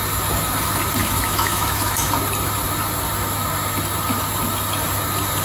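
Running water, a steady even rush, with a single small click about one and a half seconds in.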